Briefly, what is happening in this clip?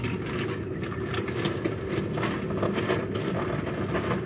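A steady mechanical hum with scattered light clicks and knocks from bowls and food being handled.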